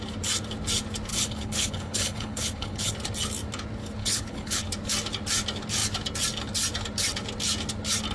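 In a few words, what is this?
ratchet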